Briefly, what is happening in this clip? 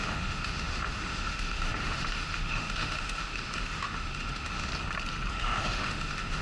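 Wheelchair rolling along a paved sidewalk, its frame rattling and clicking over the surface under a steady high hum.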